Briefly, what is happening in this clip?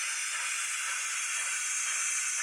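Recorded steam sounds from a Zimo sound decoder in a Bachmann Great Western prairie tank model, played through its small speaker.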